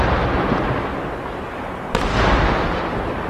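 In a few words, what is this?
fireworks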